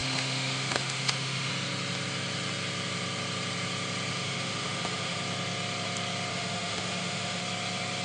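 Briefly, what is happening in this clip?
Hydraulic rock splitter working: the engine-driven hydraulic power unit runs steadily while the splitter's wedge forces the rock apart.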